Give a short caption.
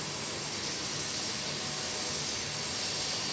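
A long train of railroad tank cars rolling steadily around a curve, the wheels rumbling on the rails. High-pitched flange squeal from the wheels on the curved track comes and goes throughout.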